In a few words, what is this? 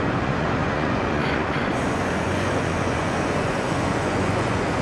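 semi truck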